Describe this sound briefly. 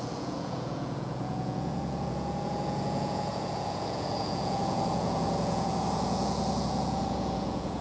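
Heavy trucks driving past with their diesel engines running, swelling as one goes by.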